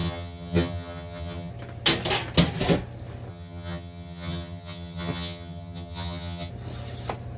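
Kitchen handling noises: a single knock about a second in, then a short cluster of clicks and knocks around two to three seconds in, with a few fainter knocks later, over a steady low hum.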